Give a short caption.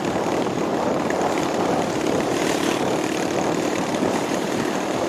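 Steady drone of a car's engine and tyres while driving along a street.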